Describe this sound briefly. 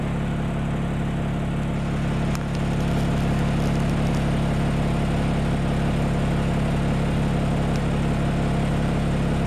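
Cummins ISL inline-six diesel engine of a 2002 Neoplan AN440LF transit bus running at a steady, unchanging pitch, heard from inside the passenger cabin.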